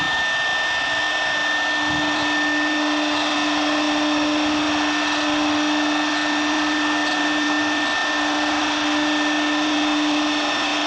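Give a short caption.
CNC router spindle running at speed with its bit cutting a wood sheet: loud, steady motor and cutting noise with a high whine. A lower hum comes and goes, dropping out briefly several times.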